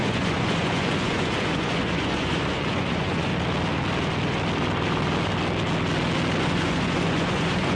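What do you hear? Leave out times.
Harley-Davidson Road King's V-twin engine running steadily at cruising speed, with wind rushing over the microphone.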